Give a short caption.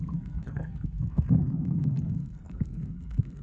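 Water sloshing at the surface.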